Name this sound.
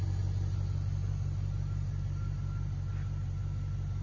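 car engine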